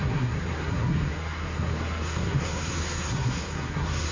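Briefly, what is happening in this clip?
Cabin sound of an RA2 diesel railcar under way: the diesel engine's steady low drone under the rumble of wheels on rail.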